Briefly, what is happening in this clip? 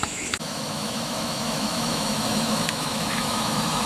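Kerosene pressure lamp burning with a steady hiss that grows gradually louder.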